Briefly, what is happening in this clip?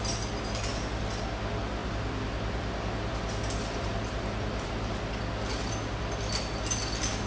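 Metal hand tools clinking: sockets and a ratchet being picked up, fitted and worked in short bursts of sharp clicks and clinks, with pauses between, over a steady low hum.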